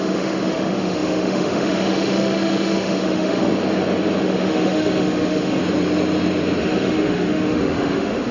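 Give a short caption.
Fendt 936 Vario tractor's six-cylinder diesel engine working hard, pulling a deep plough.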